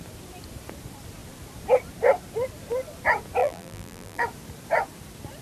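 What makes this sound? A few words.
dog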